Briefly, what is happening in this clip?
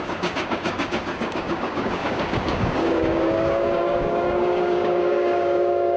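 Steam locomotive C56-160, a small 2-6-0, working hard past with a rapid, steady exhaust beat, along with the clatter of the coach wheels.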